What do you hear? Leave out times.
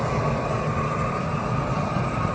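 Propane roofing torch burning steadily, its flame aimed at iced pavers to melt the ice; the flame noise wavers slightly in pitch.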